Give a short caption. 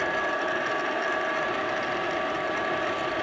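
Wood lathe running steadily with a hum and a few held tones, spinning a pen blank while a micro mesh pad is held against it to smooth a superglue finish.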